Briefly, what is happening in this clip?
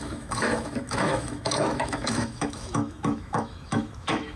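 Metal poker raking and spreading charcoal embers in a steel mangal.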